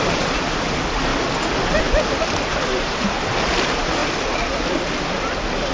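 Fast-flowing mountain river rushing, a steady hiss of water.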